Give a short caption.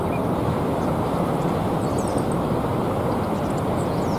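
Steady rush of shallow river water running over stones.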